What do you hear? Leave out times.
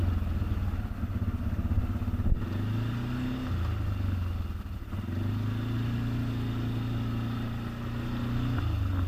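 ATV engine running at trail speed, its pitch dipping and picking up again several times as the throttle is let off and reopened. Occasional knocks and clicks are heard.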